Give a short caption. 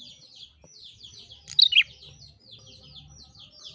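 Prenjak songbird calling.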